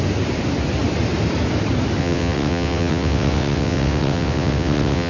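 Rain-swollen waterfall, with muddy floodwater rushing steadily over wide rock ledges and rapids.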